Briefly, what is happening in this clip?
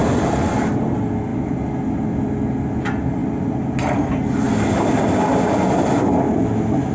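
Truck-mounted borewell drilling rig running steadily under its engine and hydraulics.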